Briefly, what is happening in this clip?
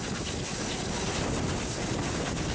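Steam locomotive 621, a South Australian Railways 620-class 4-6-2, working up a grade with its train, giving steady loud running and steam noise.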